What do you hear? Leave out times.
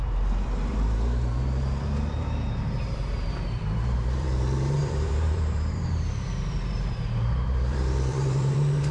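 Caterpillar diesel in a semi truck pulling away through the gears, heard from inside the cab.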